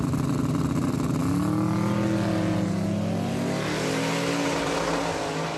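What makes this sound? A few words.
car engine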